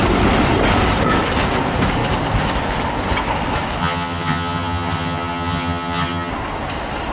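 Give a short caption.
A pair of BR Class 33 diesel locomotives hauling a rake of coaches past and away, their English Electric eight-cylinder engines running and fading steadily as the train draws off. Coach wheels click over the rail joints as the carriages go by.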